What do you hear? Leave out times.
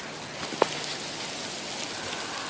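Ice pellets and rain falling on pavement and grass: a steady hiss broken by a few sharp ticks.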